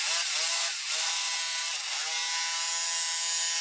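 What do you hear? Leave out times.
Corded electric jigsaw sawing a curve through pallet boards.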